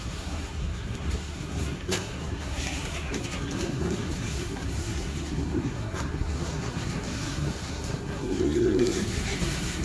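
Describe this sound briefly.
Empty covered hopper cars of a freight train rolling past with a steady low rumble of wheels on rail.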